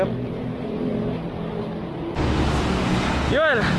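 A low steady rumble that becomes louder about two and a half seconds in, with a man's voice saying "yo" near the end.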